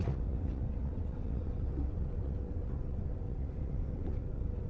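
A boat's engine running steadily: a continuous low rumble with a faint steady hum above it.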